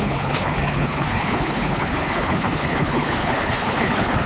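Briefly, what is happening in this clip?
Diesel locomotive passing close along a station platform, pulling its coaches: a steady low engine drone over a loud rumble.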